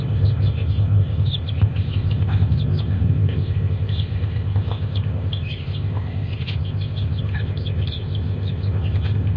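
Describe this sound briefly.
Chicks peeping all the while: a dense run of short, high, falling cheeps, over a steady low hum.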